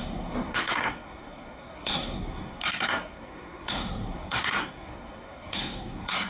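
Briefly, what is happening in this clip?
Hammer striking a hand-held chisel set on a red-hot steel crowbar on the anvil, forging it back into shape.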